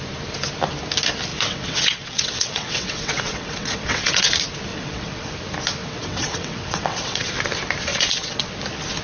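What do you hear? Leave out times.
A sheet of paper being folded and creased by hand.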